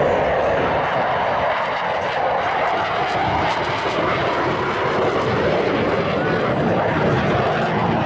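McDonnell Douglas F/A-18C Hornet fighter jet flying a display pass, its twin engines in afterburner: loud, steady jet noise.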